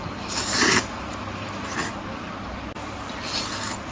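Slurping rice noodles: one louder slurp about a second in, then fainter slurps or sips, over a steady low hum.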